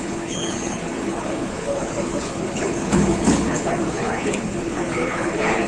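Airport check-in hall ambience: a steady machinery hum under murmuring background voices, with a couple of sharp knocks about three seconds in.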